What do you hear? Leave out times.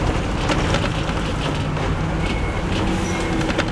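Cummins LT10 diesel engine of a Leyland Olympian double-decker bus running under way, heard from inside the bus, its pitch shifting a few times. Sharp clicks and rattles from the bus body come and go over the engine.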